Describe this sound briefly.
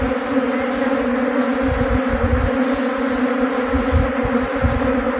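Swarm of honey bees buzzing: a steady, dense hum.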